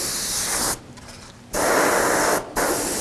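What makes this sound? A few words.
airbrush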